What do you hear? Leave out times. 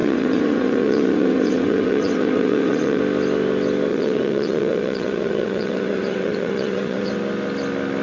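ACA SuperBanshee outdoor warning siren sounding its steady test tone. The pitch drifts slightly lower and the sound slowly gets quieter.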